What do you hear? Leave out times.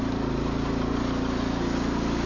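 Sears Suburban SS12 garden tractor engine running steadily, its pitch shifting slightly now and then.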